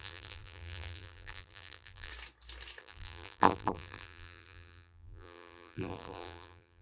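Small plastic packet of spare carburettor parts crinkling and rustling as it is opened and rummaged through by hand, with a short louder sound about three seconds in.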